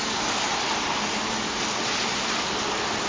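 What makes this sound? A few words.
rain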